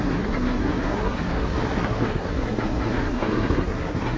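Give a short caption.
Wind buffeting the microphone from a cruise ship at sea, a steady low rush over the wash of the open sea.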